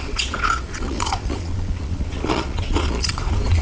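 Raw cucumber slices being bitten and chewed: about four crisp crunches spread through, with quieter chewing between.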